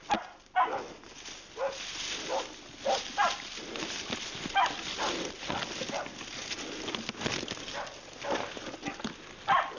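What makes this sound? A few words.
dog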